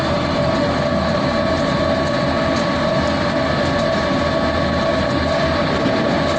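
Small biomass pellet mill running steadily as sawdust is fed into its hopper: a constant machine hum with a steady whine from the motor and gearbox.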